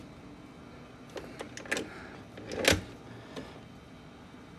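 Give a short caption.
Handling of a KICHOT tilt-head stand mixer after whipping cream.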